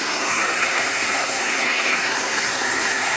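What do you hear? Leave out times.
Handheld hair dryer running steadily, its airflow pushing wet acrylic paint across a board in the blow-out step of a Dutch pour.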